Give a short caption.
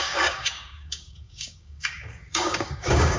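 Clatter of objects being handled: scattered clicks and short scraping rustles.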